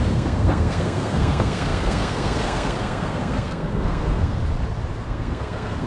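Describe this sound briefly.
Wind buffeting the microphone and water rushing past a small boat running at speed under a 30 hp outboard, a steady rushing noise with a deep rumble underneath.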